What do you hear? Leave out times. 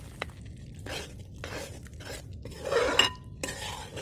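A metal spoon stirring a thick jackfruit-and-jaggery mixture in a large aluminium pot.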